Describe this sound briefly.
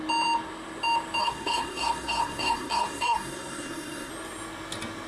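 PC speaker beeping a BIOS error code at power-on: one beep.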